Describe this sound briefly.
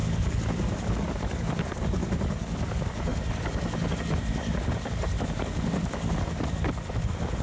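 Bell UH-1 "Huey" helicopter in flight, heard from aboard: its two-bladed rotor and engine make a loud, steady drone that does not change.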